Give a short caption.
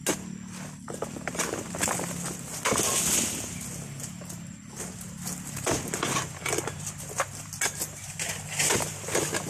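Oil palm harvesting chisel (dodos) on a long pole striking and cutting into the base of an oil palm's fronds and fruit-bunch stalks: about half a dozen sharp knocks at irregular intervals.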